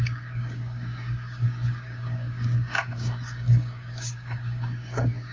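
A steady low hum with a few brief, faint scratches and rustles of a pen and hand moving over sketchbook paper.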